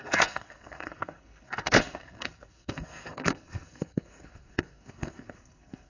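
VHS cassettes and their plastic cases being handled close to the microphone: irregular clicks, knocks and rustling, with the sharpest knocks about half a second and two seconds in.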